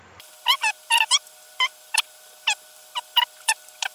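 Fast-forwarded speech: short, high-pitched chattering syllables in quick irregular bursts, starting about half a second in.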